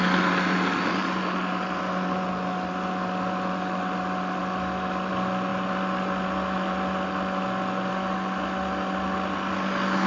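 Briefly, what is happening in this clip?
Hand blender with a chopper bowl attachment pureeing fruit.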